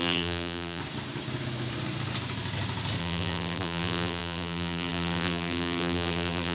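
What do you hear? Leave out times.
Harley-Davidson XLCH Sportster's air-cooled V-twin running, swelling louder in several stretches as the throttle is opened.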